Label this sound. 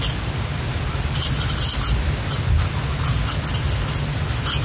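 eyeshadow scraping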